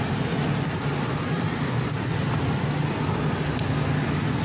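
Steady low outdoor background hum, with two short high bird chirps about a second apart, each dipping and rising in pitch.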